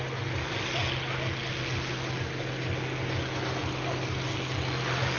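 Diesel engine of a red IHC International farm tractor labouring under load as it pulls a brake sled, a steady low drone with an even pulse.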